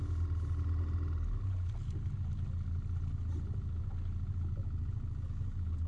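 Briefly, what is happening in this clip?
Boat outboard motor running steadily at low speed, a low hum.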